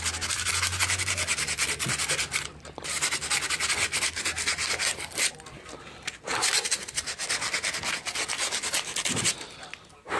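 Hand sanding with a small piece of sandpaper rubbed quickly back and forth over a black scooter handlebar part. The strokes come in runs, broken by a few short pauses.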